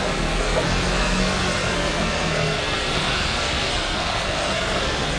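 Street traffic noise: a motor vehicle engine running steadily close by, over a general hum of city traffic.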